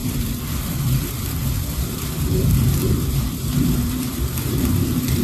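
Bamboo-stick sparklers burning with a faint, steady sizzle, while a jet-flame torch lighter lights the next stick.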